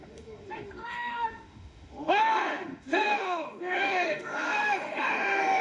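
A group of people shouting together in unison: a voice calls out first, then four loud shouts follow about two-thirds of a second apart, breaking into a long drawn-out group cheer near the end.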